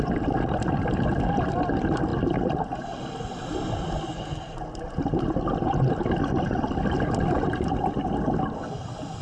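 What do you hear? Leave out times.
Scuba diver breathing through a regulator underwater.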